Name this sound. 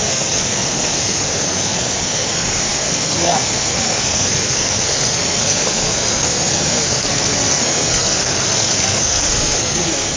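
stream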